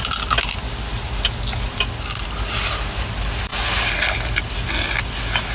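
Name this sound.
chewing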